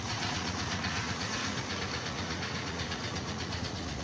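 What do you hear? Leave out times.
Turbocharged 35 hp diesel engine of a custom-built công nông farm truck, running steadily and loudly.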